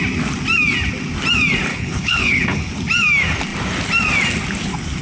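A bird calling six times in an even series, each call a short whistled note that falls in pitch, a little under a second apart, over a steady low background rumble.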